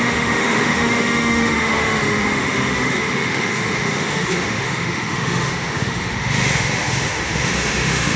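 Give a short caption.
Diesel engine of an ALS intercity coach running as the bus pulls away slowly.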